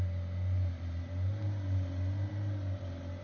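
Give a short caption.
A McLaren 720S's twin-turbo V8 idles steadily with a low, even note that wavers slightly.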